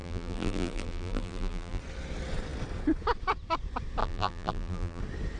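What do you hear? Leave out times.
Triumph Tiger 955i's three-cylinder engine running at road speed with wind noise.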